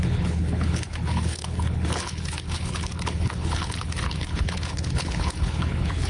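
Close-up scratching and clicking of a Hercules beetle and a Palawan giant stag beetle wrestling on bark, their clawed legs scraping and gripping the wood and their shells knocking, in quick irregular scratches over a steady low hum.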